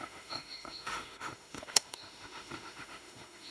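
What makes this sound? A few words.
puppy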